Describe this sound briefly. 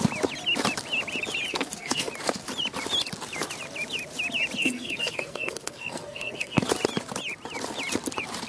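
A crowd of ducklings peeping constantly, many short high chirps overlapping.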